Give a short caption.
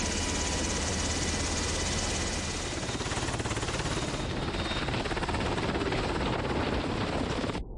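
UH-60L Black Hawk's twin T700 turboshaft engines and main rotor heard from inside the cockpit.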